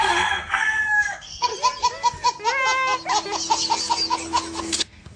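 Laughter, then a chicken clucking and crowing in a quick run of calls that cuts off suddenly about four and a half seconds in.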